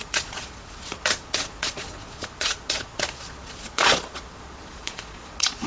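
A deck of Mystical Wisdom oracle cards being shuffled by hand, with irregular flicks and slaps of the cards. The loudest slap comes about four seconds in.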